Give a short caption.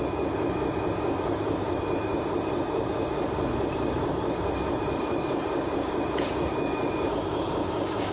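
A 1/14-scale RC Volvo EC360 excavator running steadily as its arm and tracks move, with a few sharp clicks scattered through.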